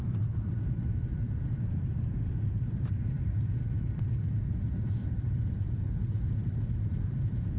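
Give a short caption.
Airliner cabin noise during the take-off roll: a steady, loud, low rumble of the engines and wheels on the runway.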